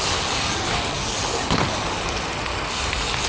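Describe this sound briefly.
BMX bike rolling over paving stones: a steady crackling tyre noise.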